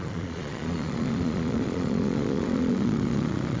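A motor vehicle's engine in street traffic, its pitch rising as it accelerates and dropping off again about three seconds in.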